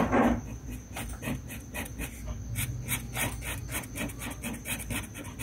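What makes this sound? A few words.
marker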